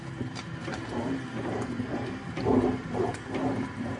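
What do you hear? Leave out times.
A wooden spoon stirring thick, porridge-like hareesa of mashed barley, lentils and shredded beef in an aluminium pot, with irregular wet stirring and scraping sounds.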